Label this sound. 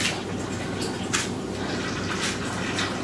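exercise movement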